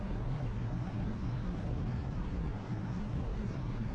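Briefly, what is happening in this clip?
Steady low rumble of a car on the move: road and wind noise picked up by an action camera mounted on the outside of the hood, with its wind-reduction audio switched on.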